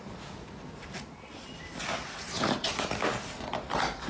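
Pages of a large picture book being turned by hand, with a few soft paper rustles and flaps in the second half.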